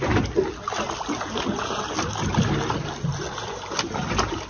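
Wind buffeting the microphone over water lapping against a boat's hull at sea, with a couple of faint clicks.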